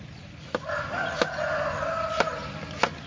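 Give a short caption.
A cleaver chopping gourd on a wooden cutting board: about seven sharp chops at a steady, unhurried pace.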